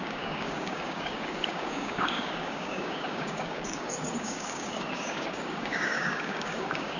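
River water running steadily, with small birds chirping high overhead and a few short sharp sounds about three and a half seconds in.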